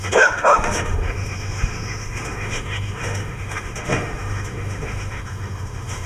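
Dog panting, with two short loud barks about half a second in and a fainter bark around four seconds in.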